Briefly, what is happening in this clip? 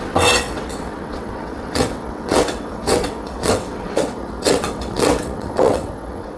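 Chinese cleaver chopping red chillies and garlic on a cutting board.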